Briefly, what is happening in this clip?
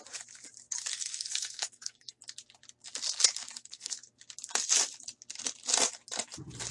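Packaging of a box of Black Diamond hockey cards being opened: foil card packs crinkle as they are handled and rip as they are torn open, in irregular crackles and tears.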